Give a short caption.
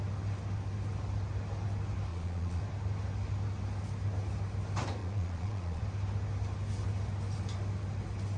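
Steady low hum of a kitchen extractor hood and range running.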